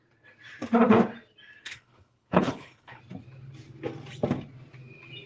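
Knocks and clatter from a scuffle at a tea table: wooden chairs bumping and a teapot and cups rattling on a glass tabletop, with a short cry about half a second in and a few sharp knocks after.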